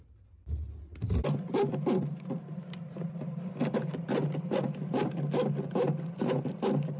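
Drum auger (drain snake) running its cable into a clogged sink drain: a steady hum starts about a second in, with a regular knock about twice a second as the drum and cable turn.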